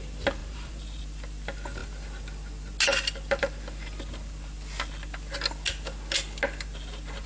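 Tin snips cutting thin aluminium sheet: a series of sharp snips and clicks at uneven intervals, with a louder clatter near the end.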